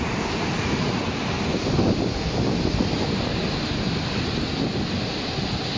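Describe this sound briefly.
Rough sea churning and breaking in whitecaps and foam, with strong wind rumbling on the microphone; a steady rushing noise with no let-up.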